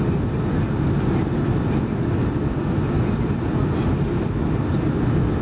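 Steady cabin noise aboard a Boeing 757-200 on descent: a low, even roar of its Pratt & Whitney PW2037 engines and the airflow over the fuselage, heard from a window seat behind the wing.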